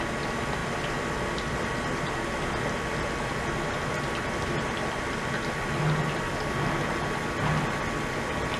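Ultrasonic cleaning tank running with water pouring in from a hose: a steady rush of churning water, with two thin, steady high whining tones over it.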